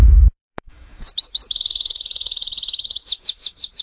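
A deep boom that cuts off about half a second in, then, after a short gap and a click, a songbird singing: a few quick downward-slurred whistles, a rapid high trill lasting about a second and a half, more downward-slurred whistles, and another trill starting near the end.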